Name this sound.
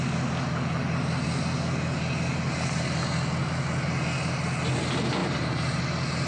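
truck engine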